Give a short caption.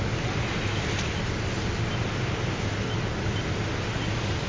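Steady roadside roar: an idling fire engine and traffic passing on wet pavement, with wind on the microphone.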